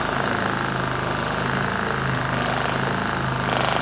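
Handheld percussive massage gun running with a steady, rapid buzz, its head pressed against the sole of a bare foot.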